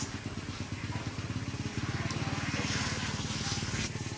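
A small engine running steadily with a fast, even putter, and a hiss swelling for a couple of seconds midway.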